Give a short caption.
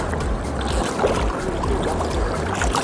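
Shallow river water splashing and sloshing around a thrashing redtail catfish (pirarara) held at the surface: short irregular splashes over a steady low rumble.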